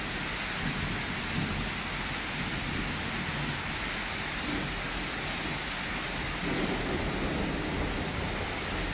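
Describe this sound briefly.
Heavy storm rain pouring down in a steady hiss.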